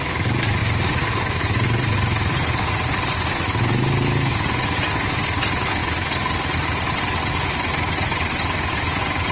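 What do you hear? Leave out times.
Heavily loaded palm-fruit truck's diesel engine running.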